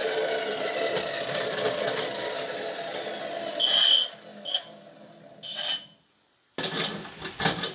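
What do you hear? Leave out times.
Clicks and clinks of handling at the saw.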